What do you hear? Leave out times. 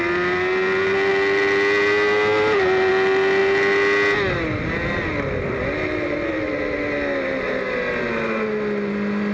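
BMW S1000RR inline-four engine at full throttle, heard from the rider's seat with wind rush.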